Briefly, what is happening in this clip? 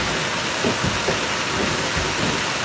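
Steady hiss of curry sauce sizzling and reducing in a frying pan over a gas hob, as the base gravy for a jalfrezi cooks down.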